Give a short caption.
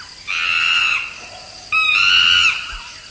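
Wildlife sound.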